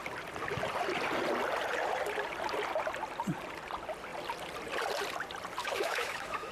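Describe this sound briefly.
Fast, shallow river water running and gurgling over stones.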